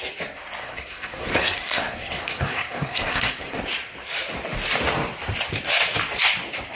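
Polish Hunting Dog puppies scuffling and play-fighting on a fabric-covered ottoman: soft pawing and rustling, a few sharper knocks about five and a half seconds in, and a short puppy whine near the end.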